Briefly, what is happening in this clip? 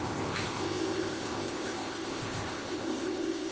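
Bandsaw running with its blade free, not cutting, a steady motor and blade hum.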